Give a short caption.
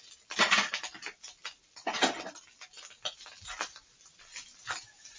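A cooking utensil scraping and knocking against a large frying pan as the food in it is stirred.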